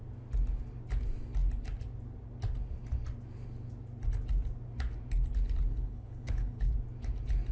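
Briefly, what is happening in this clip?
Typing on a computer keyboard: quick runs of keystrokes broken by short pauses, over a low steady hum.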